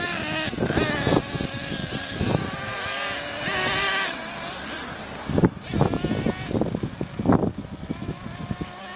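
Small nitro engine of an RC buggy running on the grass, its high-pitched whine rising and falling with the throttle. In the second half, gusts of wind rumble on the microphone.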